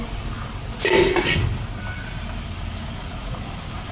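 A glass pot lid clatters once onto a karahi about a second in. After that, keema and kachnar buds sizzle steadily and softly under the lid.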